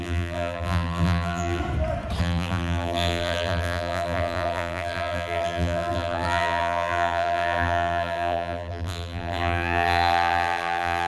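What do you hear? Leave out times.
Basketball bouncing on a hardwood gym floor during play, with players' voices calling out across a large, echoing gym.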